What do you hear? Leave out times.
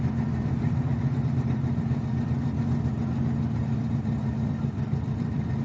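A car engine idling steadily through its exhaust, a low, even note with no revving.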